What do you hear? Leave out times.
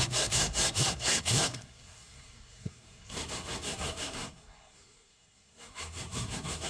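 Steel hammer driving a long nail into a log stair step.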